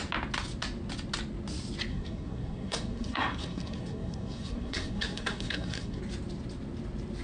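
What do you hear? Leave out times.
A tarot deck being shuffled by hand: irregular soft clicks and slaps of cards, with three louder sharp snaps spread through it.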